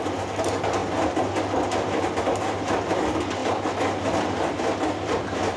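Hoover Dynamic Next washing machine on its final rinse: the drum tumbling the wet load, with water sloshing and irregular splashes and knocks over a steady low motor hum.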